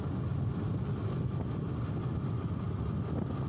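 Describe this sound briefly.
Motorcycles riding along a road: a steady engine hum with road and wind noise.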